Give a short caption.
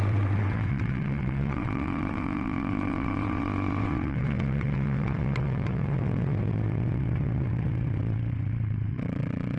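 Onboard sound of a 150 cc go-kart engine running hard at racing speed, its revs rising and falling with the throttle.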